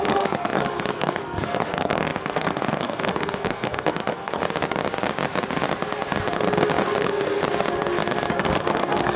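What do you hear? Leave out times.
Fireworks barrage: many shells and ground-level bursts going off in rapid, overlapping succession, a continuous dense crackle of bangs and pops with no break.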